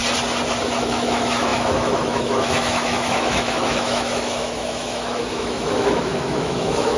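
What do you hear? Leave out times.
Pet blow dryer running: a steady motor hum under a loud rush of air, the rush wavering as the nozzle moves over a wet dog's coat.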